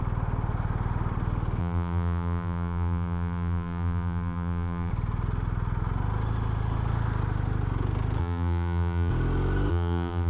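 BMW R1250RT's boxer-twin engine running at a steady low idle, then revving up as the motorcycle pulls away, the pitch climbing in steps near the end as it shifts up through the clutchless quick shifter.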